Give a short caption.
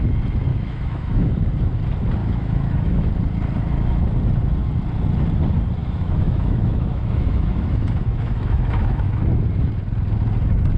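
Bajaj Avenger 220 motorcycle being ridden: its single-cylinder engine runs under wind rush on the microphone as a steady low rumble.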